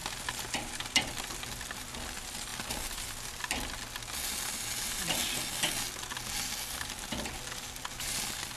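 Chicken wings and bacon-wrapped jalapeño poppers sizzling on the grate of a charcoal Weber kettle grill as they are turned with metal tongs. The sizzle swells a few times, and there are occasional short clicks of the tongs on the grate.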